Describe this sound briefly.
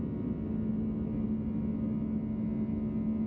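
Cabin noise of an Airbus A320-200 climbing after takeoff: the engines give a steady drone with several held tones over a rush of air.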